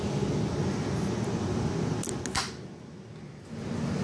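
Steady room hum from a fan or air conditioner. About two and a half seconds in, the camera being picked up and handled gives a few sharp clicks, and the hum briefly dips.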